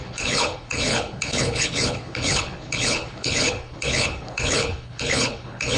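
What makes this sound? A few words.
hand file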